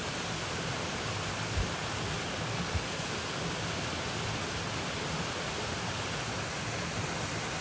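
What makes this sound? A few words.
stream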